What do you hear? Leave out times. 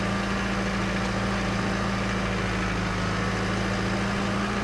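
John Deere 4066R compact tractor's diesel engine running steadily as it drives.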